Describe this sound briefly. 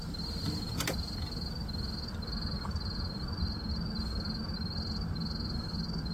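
Crickets chirping.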